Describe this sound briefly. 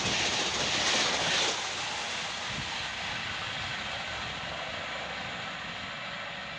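Gatimaan Express running through at high speed.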